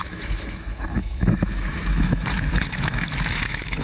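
Loud, continuous splashing and rushing of churning water right against the camera at the water's surface, with rumbling buffets on the microphone.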